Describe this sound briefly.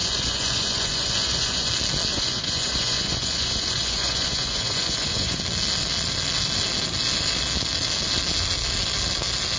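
Wire-feed (MIG) welding arc burning steadily as a weld pass is laid along a steel joint, an even, unbroken noise.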